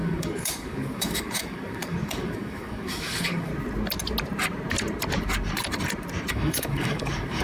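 Small 1.2 mm stainless steel tag plates being set one by one into the pockets of a metal holding frame: a string of sharp, irregular metallic clicks and taps.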